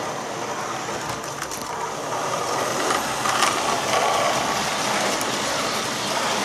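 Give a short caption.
Model train running on the track: the wheels of the locomotive and coal wagons rattle over the rails and the loco's motor whirrs steadily.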